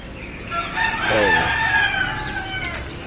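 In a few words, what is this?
rooster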